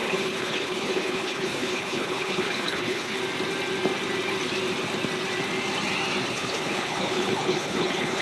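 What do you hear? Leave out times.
Aquarium filter running: a steady trickle of moving water with a faint steady hum underneath.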